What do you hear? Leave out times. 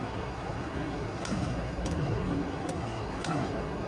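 Steady machine-shop noise from CNC lathes running under test, with a faint hum that comes and goes and about six sharp metallic clicks at irregular intervals.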